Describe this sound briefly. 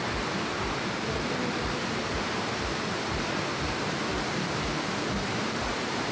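Waterfall pouring over a rock ledge onto the boulders below: a steady, unbroken rush of falling water.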